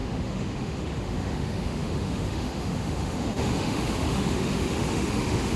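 Elk Falls waterfall's steady rush of falling water, growing louder and brighter about three and a half seconds in.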